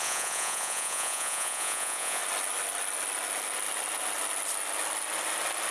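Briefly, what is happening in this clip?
Case IH 956 XL tractor's six-cylinder diesel engine running steadily under heavy load while pulling a plough through wet soil, heard as a harsh, hissy drone with little bass.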